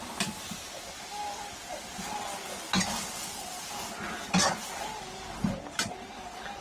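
Kitchen utensils clinking against dishes or cookware: about five separate sharp clinks spread over several seconds, the loudest two in the middle, with quiet between.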